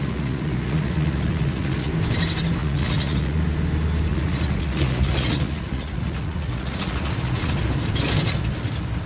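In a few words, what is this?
bus engine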